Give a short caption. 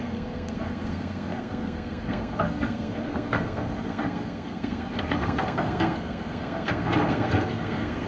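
Tracked excavators and articulated dump trucks working together, their diesel engines running steadily.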